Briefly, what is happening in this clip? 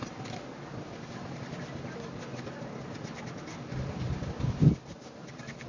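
Pencil scratching across a plywood board as an outline is drawn.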